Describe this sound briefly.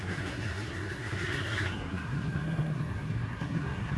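A steady low rumble of vehicle noise, with scattered sharp clicks and metal taps as the oil sump drain plug is worked loose with a ratchet wrench and turned out by hand.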